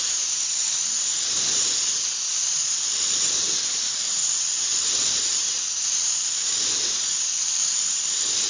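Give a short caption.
Compressed air hissing steadily from a gravity-feed paint spray gun blowing over a thin first dust coat of primer to flash it off before the next coat.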